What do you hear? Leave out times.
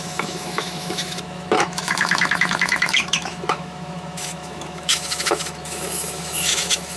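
Aluminium scoop coater knocking and clinking against the washout sink as it is handled and scrubbed with a gloved hand during emulsion cleanup.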